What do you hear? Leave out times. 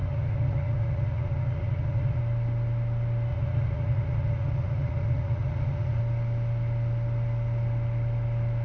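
Steady electrical hum, low and unchanging, with a thin steady whine above it.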